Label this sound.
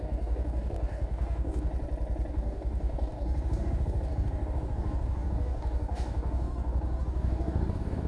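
motorcycle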